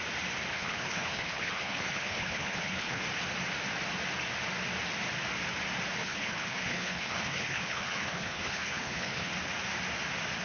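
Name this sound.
rain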